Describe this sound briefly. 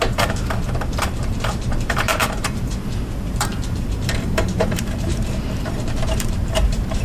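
Small irregular clicks and rattles of hands handling cables and parts inside an open computer workstation's metal case.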